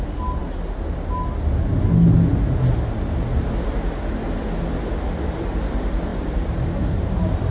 A haunting howling wind
field-recording, haunting, Howling, nature, wind